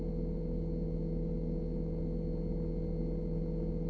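Steady low electric hum of a running motor, unchanging throughout, with a few constant tones in it.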